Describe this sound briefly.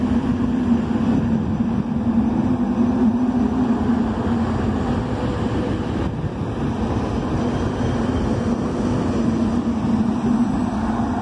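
SEPTA Silverliner IV electric multiple-unit commuter train pulling out of the station, with a steady hum and the noise of its wheels rolling on the rails.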